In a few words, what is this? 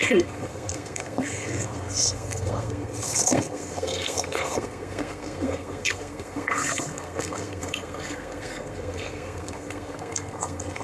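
eating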